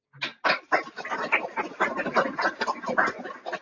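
A small audience applauding: a dense patter of hand claps that starts about half a second in and thins out near the end.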